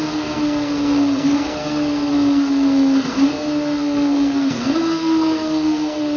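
Honda CB400 Super Bol d'Or's 400 cc inline-four running at high revs, around 10,000 rpm, as the bike slows. Its steady high note sags slowly, then dips and jumps back up three times as the rider downshifts from sixth to third.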